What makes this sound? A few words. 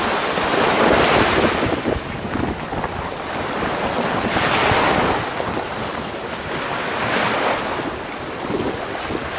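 wind and waves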